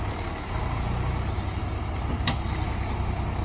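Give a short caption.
Swaraj 843 XM tractor's three-cylinder diesel engine working hard under load as it hauls a fully loaded sand trolley out of deep mud, a loud steady rumble that eases off briefly a couple of times.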